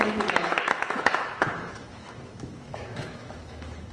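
Audience applause: a patter of sharp claps that thins out and dies away within about two seconds.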